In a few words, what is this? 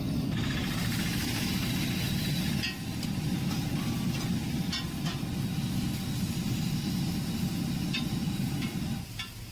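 spatula on griddle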